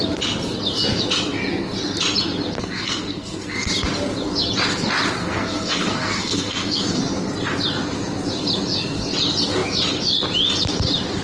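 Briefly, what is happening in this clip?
Small birds chirping over and over in quick, short downward notes, with a few sharp clicks.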